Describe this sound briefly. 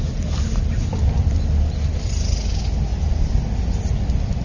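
Steady high-pitched drone of insects over a low rumble of wind on the microphone.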